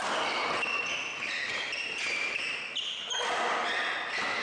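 Badminton rally in a crowded hall: court shoes squeaking in short high squeals over steady crowd noise.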